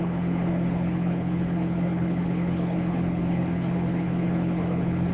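Vehicle engine idling steadily, a constant low drone with no change in speed.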